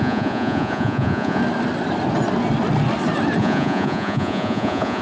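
Several Power Wheels battery-powered ride-on toy cars driving around together, their small electric motors and plastic gearboxes whining in a steady, dense mix, with a few short squeals around the middle.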